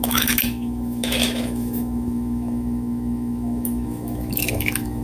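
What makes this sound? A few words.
pouring liquid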